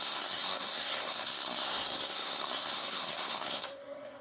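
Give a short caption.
Arc Captain MIG 200 welder laying beads on sheet steel with 0.030 wire.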